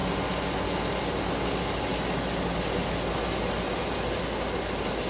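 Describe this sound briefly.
Inside a moving car on a rain-soaked highway: steady hiss of tyres on the wet road and rain on the car, over a low engine and road drone.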